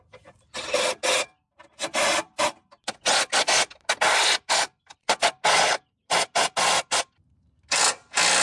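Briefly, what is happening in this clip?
Small metallic clicks and clinks as bolts and nuts are fitted by hand through a Jeep Grand Cherokee ZJ's steel bumper reinforcement to hold the tow hooks.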